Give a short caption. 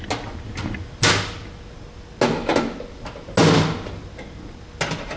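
Dzus quarter-turn fasteners being turned with a Dzus tool and painted metal cowl panels being pressed and adjusted into place: irregular sharp clicks and knocks of metal on metal, a few much louder than the rest.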